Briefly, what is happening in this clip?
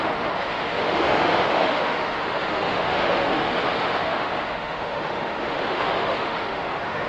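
Gentle waves washing on a shore.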